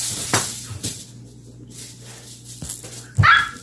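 A swishing rush in the first second as a plastic hula hoop spins around a child's waist, then a small dog barks once, short and loud, about three and a half seconds in.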